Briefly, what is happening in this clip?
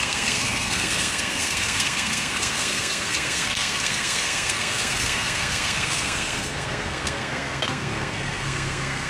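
Water running and splashing from a hose as a ring is rinsed and washed with soap.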